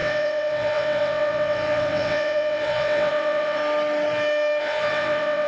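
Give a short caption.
CNC router spindle whining steadily as its carving bit cuts a decorative pattern into a wood panel, with a rasping cutting noise over the whine.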